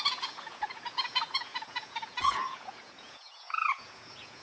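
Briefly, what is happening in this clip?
Recorded common moorhen calls played as a trapping lure.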